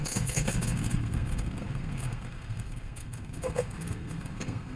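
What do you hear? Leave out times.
Small metal chainmail rings and pliers clinking as the mesh is handled and rings are fitted.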